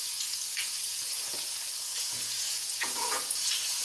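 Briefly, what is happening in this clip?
Chicken meatballs frying in a wok of hot oil: a steady sizzle with frequent crackling pops.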